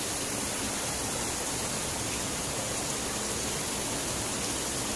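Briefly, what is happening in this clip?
Steady rushing of stream and waterfall water, an even hiss.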